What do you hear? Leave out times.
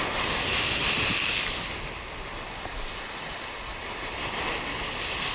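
Surf breaking and washing over the rocks of a rocky shoreline.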